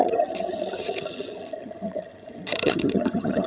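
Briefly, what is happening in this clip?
Scuba breathing through a regulator, heard underwater: short hissing inhalations alternate with longer rushes of exhaled bubbles, several breaths in a row.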